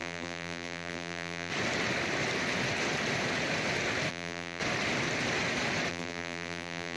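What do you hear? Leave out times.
Clear mountain river rushing over boulders and splashing down small cascades, a steady, even rush of water.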